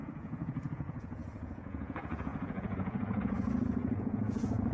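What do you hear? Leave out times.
Military helicopter flying overhead.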